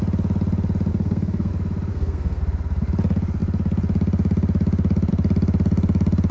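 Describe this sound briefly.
Royal Enfield Classic 500's single-cylinder engine and exhaust under way on the road. The engine note steps up and down several times as the bike is ridden.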